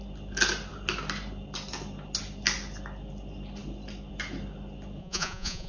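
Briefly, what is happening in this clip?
Close-miked eating sounds: cooked blue crab shell being picked apart by hand and the meat chewed, heard as scattered short crackles and clicks in small clusters.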